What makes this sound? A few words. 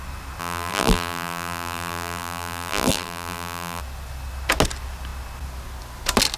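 arrow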